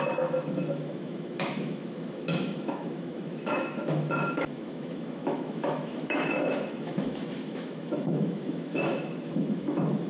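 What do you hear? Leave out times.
Irregular metallic clinks and knocks, several with a short ring, as a lubed camshaft is worked into the cam tunnel of a Gen 3 LS engine block.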